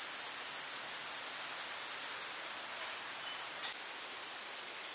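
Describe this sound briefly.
Forest insects buzzing in a steady, high-pitched chorus over a hiss of ambient noise.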